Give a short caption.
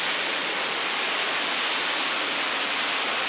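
Turbojet engine with afterburner running on a test stand: a loud, steady rushing jet noise.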